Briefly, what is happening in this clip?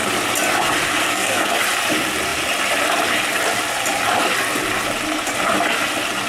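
Potato chunks frying in hot oil in a steel wok, a steady sizzle, with a steel spatula scraping and clinking against the pan now and then.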